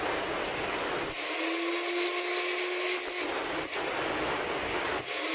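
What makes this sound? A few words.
angle grinder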